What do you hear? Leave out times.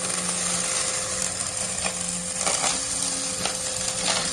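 Shark upright vacuum cleaner running over carpet covered in small debris, the bits crackling and rattling as they are sucked up over the steady motor hum.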